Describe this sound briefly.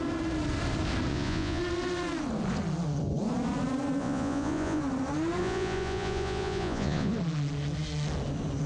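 Brushless motors of a 7-inch FPV quadcopter (Emax ECO 1700kv) whining in flight. The pitch holds steady for long stretches.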